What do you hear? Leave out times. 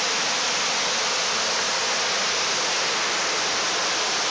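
Water pouring through a dam's grated outlet structure.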